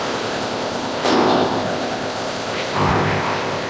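Running and splashing water, a steady rushing that swells louder a little over a second in and again about three seconds in.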